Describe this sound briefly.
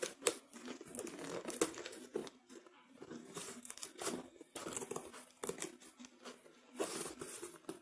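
Steel scissors cutting through the packing tape and cardboard of a parcel, with tape tearing and cardboard crinkling in irregular snips and rips.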